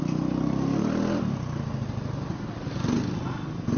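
Exhaust of a Yamaha Fascino scooter's single-cylinder four-stroke engine running loud through an aftermarket Akrapovic-style silencer with the dB killer removed. Its note shifts with the throttle about one and a half seconds in and again around three seconds.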